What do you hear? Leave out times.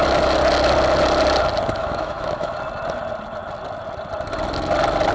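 Single-cylinder Honda GX390 engine of an off-road buggy running hard under load, loud and steady.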